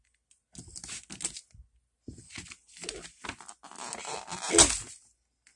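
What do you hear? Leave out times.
A sharp click.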